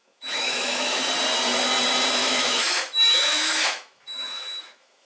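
Power drill with a 5/16-inch diamond bit drilling into a porcelain-tiled wall, with a steady high whine over the grinding. It runs twice with a brief stop about two and a half seconds in, then gives a shorter, quieter run that stops about a second before the end.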